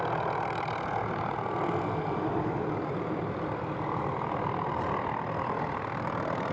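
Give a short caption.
McDonnell Douglas MD520N NOTAR helicopter running in flight while pulling a stringing line overhead.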